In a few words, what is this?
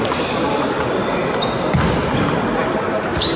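table tennis ball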